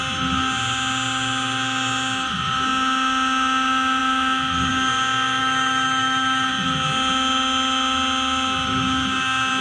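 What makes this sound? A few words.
CNC mill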